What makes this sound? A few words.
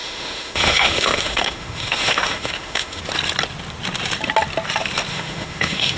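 kindling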